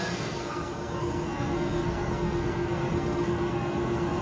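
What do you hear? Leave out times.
Loud, steady ship machinery hum with a strong low tone throughout.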